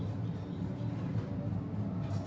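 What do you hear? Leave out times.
Hands squishing and turning marinated raw chicken pieces in a stainless steel bowl, with light taps.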